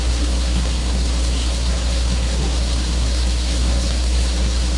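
Steady low electrical mains hum with a faint buzz. A brief faint murmur comes about two and a half seconds in.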